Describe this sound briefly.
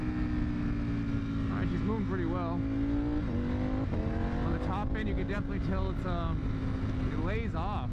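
2021 Ducati Panigale V4 SP's V4 engine on stock factory tuning, heard from the rider's seat under hard riding.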